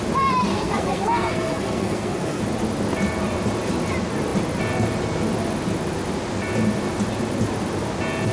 Český Krumlov, Tschechische Republik - Krumauer Turmfanfare
Český Krumlov, Czech Republic